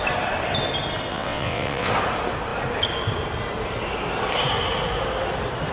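Badminton rally: sharp racket hits on the shuttlecock a couple of seconds apart, with short high squeaks of court shoes on the wooden floor between them, over a steady echoing hall noise.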